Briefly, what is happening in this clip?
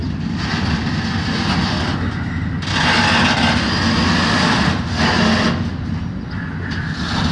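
Container freight train's flat wagons rolling past: a steady low rumble of wheels on rail.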